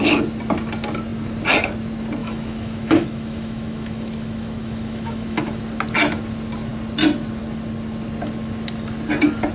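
Scattered light clicks and knocks of a shotgun magazine plate being handled and set between the padded jaws of a bench vise, over a steady low hum.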